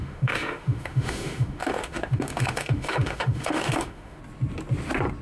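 Irregular sharp clicks and clatter of a metal tool working against the plastic cabinet of a home theater unit as it is being opened.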